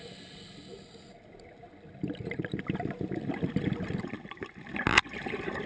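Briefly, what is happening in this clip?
Underwater camera audio of scuba divers' exhaled regulator bubbles gurgling and crackling in long stretches, with quieter gaps between.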